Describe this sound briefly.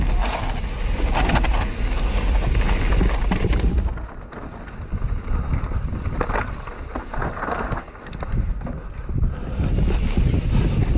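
Mountain bike descending rock and dirt singletrack: wind buffeting the microphone, with tyre noise and the frequent knocks and rattles of the bike over rough ground.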